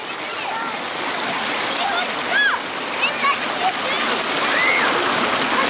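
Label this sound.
stream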